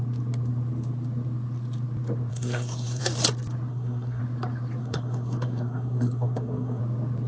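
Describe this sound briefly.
Small tools clicking and tapping on phone parts over a low steady hum, with a short scraping rasp early on.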